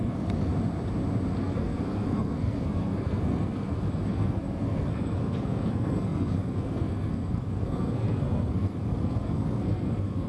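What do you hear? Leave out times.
Steady cabin noise inside an Airbus A320 on its landing approach: the constant low sound of the engines and the rushing air, unchanging throughout.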